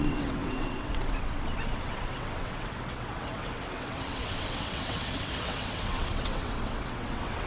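Outdoor ambience: a steady low wash of noise with a few faint bird chirps.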